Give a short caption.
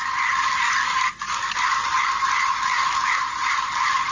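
Hand-cranked manual coffee grinder grinding roasted coffee beans: a steady, really smooth grinding whir, broken by a few brief pauses in the cranking.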